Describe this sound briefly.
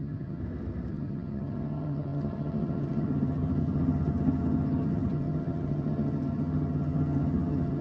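Caterpillar C13 diesel engine of an MCI D4500CL coach running under way.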